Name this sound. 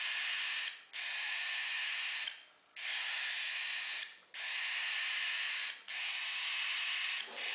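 cockatiel chick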